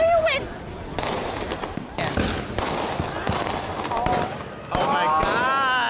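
Fireworks going off outdoors, with sharp bangs about two and a half seconds in and then several in quick succession near the end. Onlookers' voices call out at the start and over the last bangs.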